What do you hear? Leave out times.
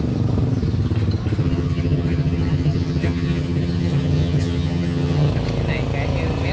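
A small engine running steadily with a low drone, slowly fading over the stretch.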